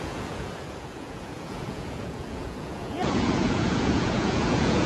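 Sea surf washing onto a sand beach, a steady rushing wash. About three seconds in it jumps abruptly louder, with closer waves breaking.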